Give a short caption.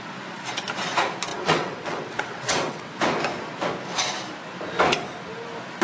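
A spatula knocking and scraping against the side of a stainless steel stockpot as pieces of monkfish are stirred in water, giving a string of irregular clinks and knocks.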